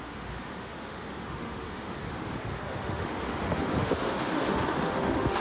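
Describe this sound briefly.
Road and traffic noise from a vehicle driving along a highway, growing steadily louder as it comes up beside a lorry.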